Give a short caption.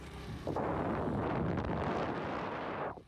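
Motorcycle engine running steadily while riding, with heavy wind buffeting on the microphone.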